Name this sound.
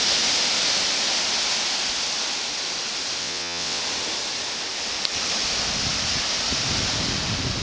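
ocean waves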